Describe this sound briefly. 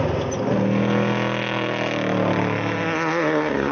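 Off-road desert race trucks' engines revving hard as they run past, pitch rising and falling as they accelerate and lift.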